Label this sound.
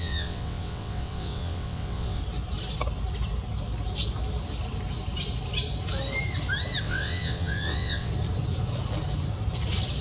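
chirping calls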